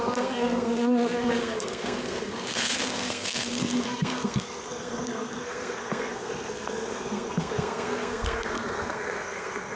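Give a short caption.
Honeybees buzzing steadily over the frames of an opened hive, with a few sharp knocks from the wooden frames and hive box being handled.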